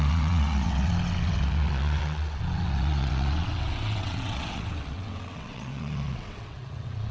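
Sonalika compact tractor's diesel engine running under load as it works loose soil with a rear-mounted implement. The engine note rises and falls several times as the revs change.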